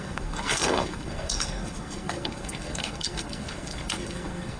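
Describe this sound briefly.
A dog eating dry kibble: faint, scattered crunches and clicks, with kibble knocking against a stainless steel bowl.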